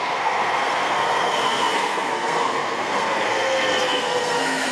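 DÜWAG low-floor tram rolling past close by on a curve, its wheels running on the rails and growing louder as it nears, with a faint thin wheel squeal.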